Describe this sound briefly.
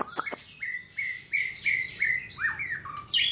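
A caged songbird singing continuously: a long, varied run of whistled phrases, chirps and warbles.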